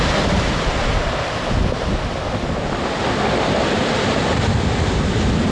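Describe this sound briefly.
Surf washing up a cobble beach, the waves tumbling the loose cobblestones against each other, with wind buffeting the microphone.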